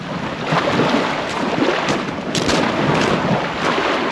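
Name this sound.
ocean waves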